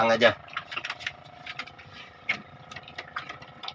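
Scattered light clicks and knocks of handling over a steady hum, with one sharper knock about two and a half seconds in.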